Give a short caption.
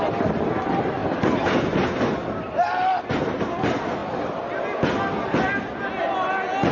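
A wrestling crowd shouting and chanting all through, with sharp thuds from the ring at irregular moments, one standing out in loudness early on.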